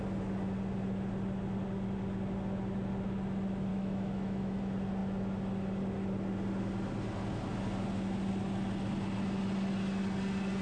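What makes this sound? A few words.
engine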